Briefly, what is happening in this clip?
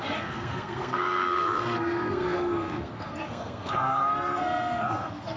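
Goats bleating.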